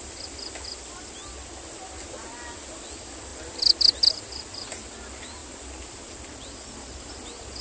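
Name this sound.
insects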